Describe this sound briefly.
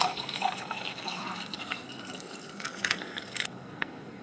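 Orange juice poured in a stream into a stemmed drinking glass, splashing and gurgling as it fills.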